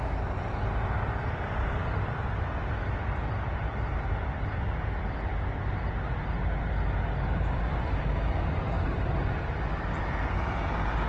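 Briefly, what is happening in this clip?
Diesel freight locomotive leading an intermodal container train on the approach, a steady low rumble of engine and rolling wheels.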